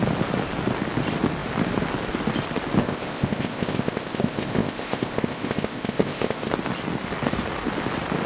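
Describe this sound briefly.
Heavy rain falling steadily, a dense hiss dotted with sharp ticks of close drops.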